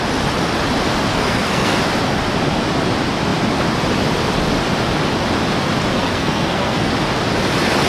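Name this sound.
ocean waves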